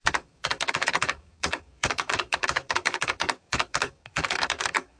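Typing on a laptop keyboard: quick runs of keystroke clicks broken by short pauses.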